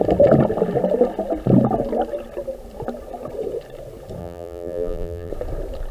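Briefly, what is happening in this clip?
Underwater sound picked up by a submerged camera.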